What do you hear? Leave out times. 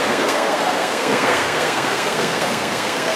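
Steady wash of splashing from several swimmers racing butterfly, echoing in a large indoor pool hall.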